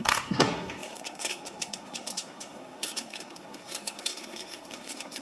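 Rapid, irregular small metallic clicks and ticks as an 8mm button head bolt and its zinc washer are threaded in by hand through a steel guard.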